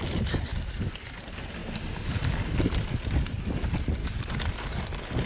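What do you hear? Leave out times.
Mountain bike descending a dry dirt trail: wind rushing over the camera microphone and tyres running on loose dirt, with frequent small knocks and rattles from the bike over bumps.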